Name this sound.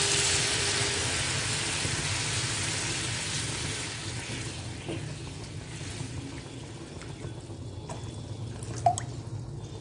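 pouring water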